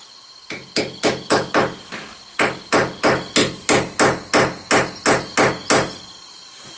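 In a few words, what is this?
hammer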